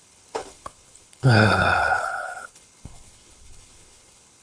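A man sighs aloud: one voiced sigh lasting about a second and trailing off, after a few faint clicks.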